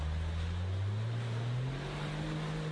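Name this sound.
SUV engine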